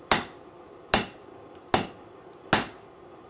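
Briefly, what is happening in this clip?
Hand hammer striking a red-hot bar of 3/4-inch round mild steel on a Nimba Titan anvil, drawing out a tapered point.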